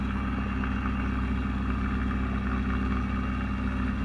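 Vacuum pump motor running with a steady, even hum.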